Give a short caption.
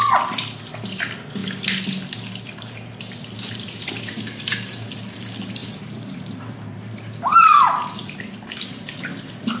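Tap water running into a sink and splashing over a wet kitten being washed by hand.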